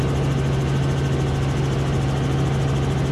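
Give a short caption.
Robinson R44 helicopter's piston engine and rotors running, a loud steady drone with a strong low hum.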